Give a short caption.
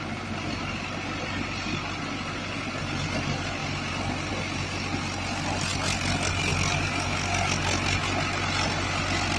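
Mahindra Arjun 555 DI tractor's four-cylinder diesel engine running steadily under load as it pulls a rotary tiller through wet paddy mud.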